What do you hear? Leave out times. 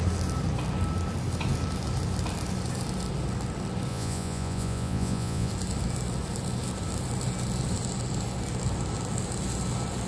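Steady construction-site noise: a heavy machine's engine running with a low, even hum, under wind noise on the microphone.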